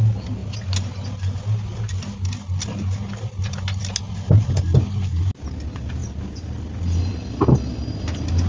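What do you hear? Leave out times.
Air rifle parts and hand tools clicking and clinking as the gun is taken apart: a screwdriver and pliers work on the steel action, and small metal parts are tapped and set down at irregular moments over a steady low hum.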